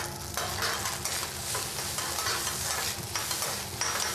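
Metal spatulas scraping and tapping repeatedly on a hot steel teppanyaki griddle while rice and egg fry with a steady sizzle.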